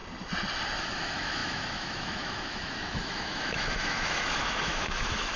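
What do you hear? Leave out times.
Breaking surf and rushing whitewater heard from water level, with wind on the microphone.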